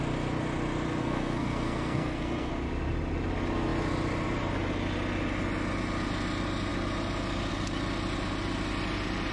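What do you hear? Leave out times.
Small gasoline generator engine running steadily, powering the welding machine. Near the two-thirds point there is a brief loud sound that falls in pitch.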